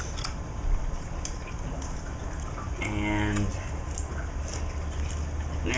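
Scattered light metallic clicks and taps from a screwdriver and the parts of a 1928 Maytag 92 engine being handled while its gear cover is screwed down, the sharpest cluster just at the start. About two and a half seconds in, a person hums briefly.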